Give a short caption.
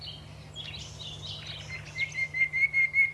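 Small songbirds chirping and singing in short bursts.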